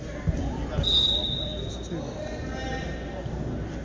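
Referee's whistle blown once, a single steady high tone about a second long, stopping the wrestling action. A couple of dull thuds from bodies on the mat come just before it.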